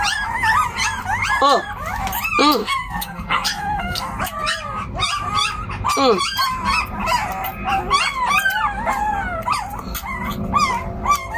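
Young puppies whining and squealing almost without pause: several high, wavering cries overlap one another.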